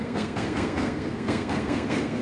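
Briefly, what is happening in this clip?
Steel wheels of Indian Railways freight wagons rolling past close by on the rails: a steady loud rumble with rapid clacks of the wheels over the rail.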